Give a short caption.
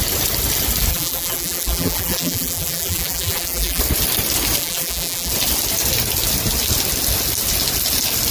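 Rain falling steadily on wet asphalt pavement, an even hiss of drops.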